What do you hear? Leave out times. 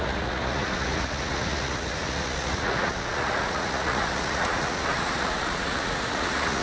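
Multiplex EasyStar RC model plane's electric motor and propeller running with a steady whine, heard through the onboard camera.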